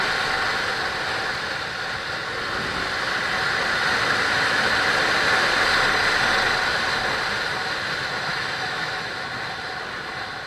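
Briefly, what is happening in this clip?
KTM RC390's single-cylinder engine pulling under acceleration.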